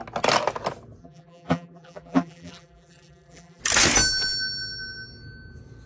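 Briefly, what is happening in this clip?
Hard plastic shape blocks clicking, knocking and rattling against a plastic shape-sorter toy train as they are handled and pushed into its holes.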